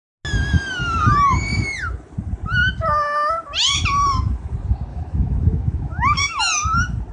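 Rose-ringed parakeet calling: three bursts of high, drawn-out calls that slide up and down in pitch, with short pauses between them.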